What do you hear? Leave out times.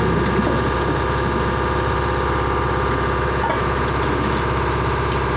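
Diesel engine of a wheeled scrap-handling excavator running steadily close by.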